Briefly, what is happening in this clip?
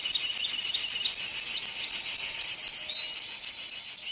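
Insects chirring in a dense, rapid, high-pitched pulsing chorus.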